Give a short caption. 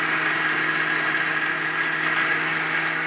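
Electric mixer grinder with a stainless-steel jar running steadily at full speed, grinding a wet paste.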